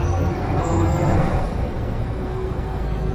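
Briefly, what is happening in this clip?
Road traffic on a busy city avenue: a steady low rumble of engines and tyres.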